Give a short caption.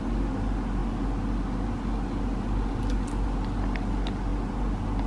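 A steady low hum.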